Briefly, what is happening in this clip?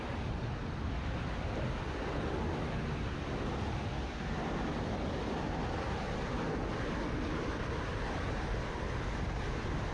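Steady wind rumble on a moving bicycle's camera microphone, mixed with the engine and tyre noise of cars passing in the next lanes.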